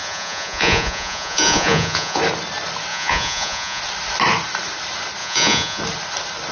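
Metal spoon clinking and scraping against a non-stick frying pan as prawns are stirred: four sharp clinks and a few softer ones, over a faint steady sizzle from the pan.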